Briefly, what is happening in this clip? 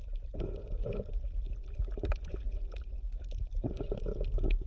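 Underwater ambience: irregular bubbling and gurgling with scattered crackling clicks over a steady low rumble.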